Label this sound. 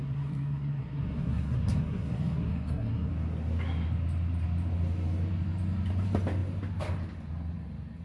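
motor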